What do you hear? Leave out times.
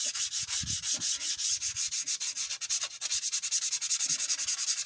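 An abrasive pad is scrubbing the metal rear face of an engine block around the crankshaft flange in quick, even back-and-forth strokes, clearing old RTV sealant.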